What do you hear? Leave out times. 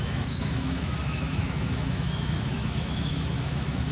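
Outdoor ambience.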